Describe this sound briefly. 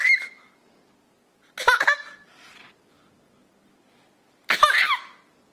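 A baby's excited squealing laughs.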